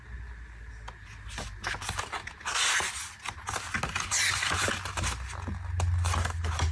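Pages of a small paper photo book being flipped and handled: paper swishing and rustling, with two louder page swishes in the first half, scattered light taps, and one sharp click shortly before the end.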